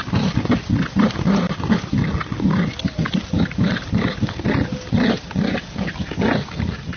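Dogs growling while playing tug-of-war over a toy, a rapid uneven run of short growls, about three or four a second.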